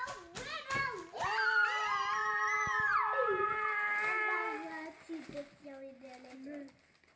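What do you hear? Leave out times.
Children yelling and cheering.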